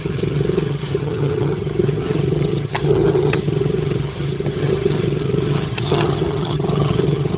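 Tonkinese cat purring steadily, right up against the microphone, the purr swelling and easing with each breath in and out. A couple of brief clicks sound near the middle.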